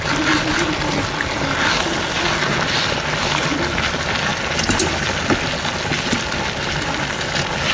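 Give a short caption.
Chicken and vegetable stir-fry simmering in teriyaki sauce in a stainless steel skillet while it is stirred with a spatula.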